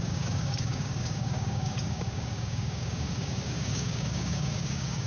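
Steady low rumbling background noise with a few faint ticks.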